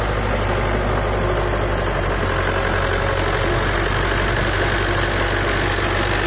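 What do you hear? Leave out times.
Diesel engine of a Komatsu D31P crawler bulldozer running steadily.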